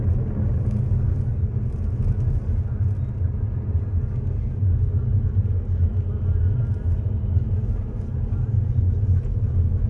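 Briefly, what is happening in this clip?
Car driving on a snow-covered road, heard from inside the cabin: a steady low rumble of tyres and engine.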